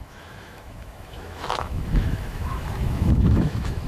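Footsteps scuffing on gravelly ground, beginning about two seconds in after a quiet stretch and a single click.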